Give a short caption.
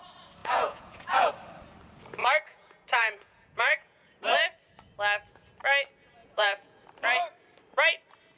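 A voice shouting marching drill counts in a steady march tempo.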